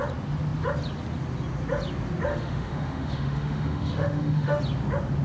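A dog giving about eight short, high yips, irregularly spaced, each call dropping slightly in pitch, over a low steady hum.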